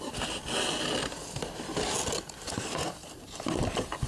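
Handling noise as small objects are picked up and moved close to the microphone: irregular rustling and scraping with scattered clicks, and a louder burst of rustle just before the end.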